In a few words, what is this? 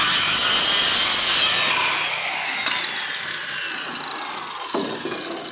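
circular saw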